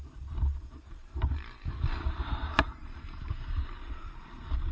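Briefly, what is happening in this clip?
Low rumbling thumps on a body-worn action camera's microphone, with scattered sharp clicks and knocks.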